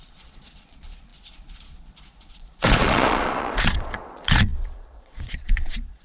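A sudden loud bang about two and a half seconds in, with a tail that fades over about a second, then two sharp knocks and a few fainter clicks.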